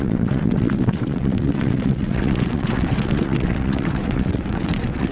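Wind buffeting the microphone of a 360 camera on a moving mountain bike, a steady low rumble. Many small clicks and rattles from the bike and its tyres on the dirt track sound through it.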